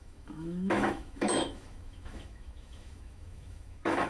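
Dishes and cutlery clattering as they are handled in a kitchen: three sharp knocks, about a second in, half a second later and near the end.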